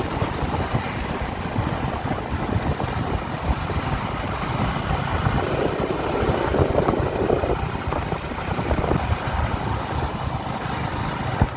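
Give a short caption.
Motorcycle engine running at a steady cruising speed, with wind rushing over the microphone.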